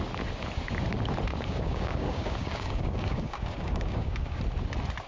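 Heavy wind buffeting the microphone with rain and scattered taps and knocks from the camera being handled. Near the end comes a sharp thump, a car door shutting, and the wind noise drops away suddenly.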